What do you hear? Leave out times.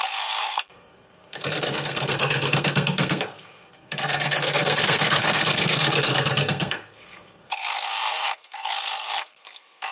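Turning tool cutting a spinning, lopsided spalted ash bowl blank on a wood lathe. Short spells of cutting stop and start abruptly.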